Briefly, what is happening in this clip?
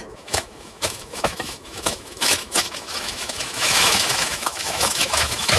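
A hatchet striking the top of an old brick wall.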